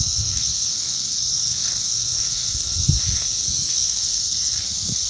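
Periodical cicadas chorusing en masse: a steady, unbroken high-pitched drone.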